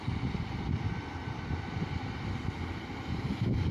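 Class 150 Sprinter diesel multiple unit approaching slowly along the platform, its underfloor diesel engines running, with irregular low thumps through it.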